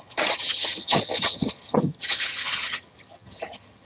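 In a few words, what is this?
plastic wrap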